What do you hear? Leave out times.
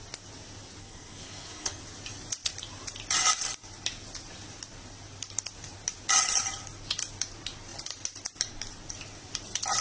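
Hot oil sizzling in a nonstick kadai as a tempering fries, with mustard seeds popping as many small crackles.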